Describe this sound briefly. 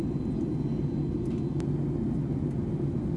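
Steady cabin noise of a Ryanair Boeing 737 in flight, heard at a window seat: an even, deep rumble of jet engines and airflow.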